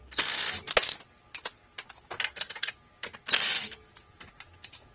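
Small clicks and clinks of hand tools and bolts, with two short bursts of rustling noise about three seconds apart.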